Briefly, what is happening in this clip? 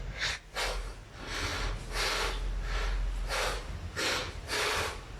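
A man's heavy breathing under exertion during an abdominal leg-raise exercise.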